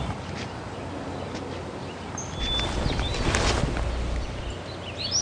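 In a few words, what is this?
bird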